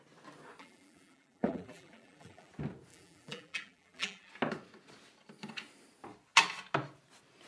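Overhead campervan locker doors being handled, lowered and shut: a run of sharp wooden knocks and clunks, the loudest about six and a half seconds in.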